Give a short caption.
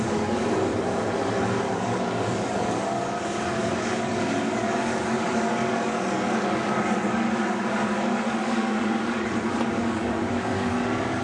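A pack of dirt-track stock cars racing on a dirt oval, many engines running hard together in a steady, dense drone whose pitch rises and falls as the cars go through the turns.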